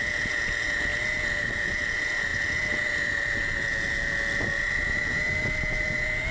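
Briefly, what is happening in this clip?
Electric bike's Astroflight RC motor and pulley reduction drive whining at a steady high pitch under power, over wind and rolling noise.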